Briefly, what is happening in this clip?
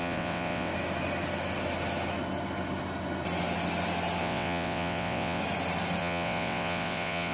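Hydraulic firewood processor running under power: a steady mechanical drone from its drive and hydraulic pump.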